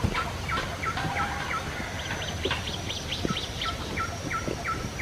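White-breasted waterhens (ruak-ruak) calling faintly: a run of short falling notes, about two to three a second, with a higher run of notes overlapping in the middle.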